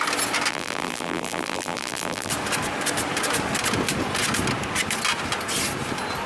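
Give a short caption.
A large kitchen knife slicing a peeled mango held in the hand, with quick irregular clicks and ticks as the blade cuts and the slices drop onto a stainless steel tray.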